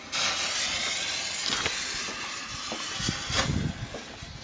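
Ground fountain firework catching from its fuse about a third of a second in with a sudden rush, then spraying sparks with a steady loud hiss broken by a few sharp crackles.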